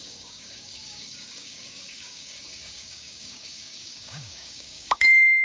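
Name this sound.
beep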